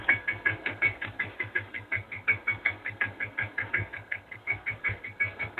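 Homemade reed-switch pulse magnet motor running, giving a faint, very regular ticking of about six clicks a second as its coil is pulsed on each turn.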